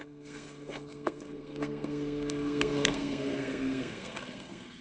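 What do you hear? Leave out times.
A metal-bladed scraper scraping and knocking on the board of a steam wax melter, pushing soft wax residue off into a tray: a run of short scrapes and clicks.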